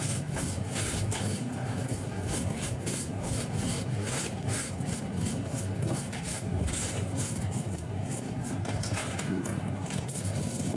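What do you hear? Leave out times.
Tableware being handled.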